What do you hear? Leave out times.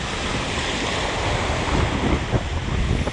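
Surf breaking and washing around a rock ledge, with wind buffeting the microphone in loud surges.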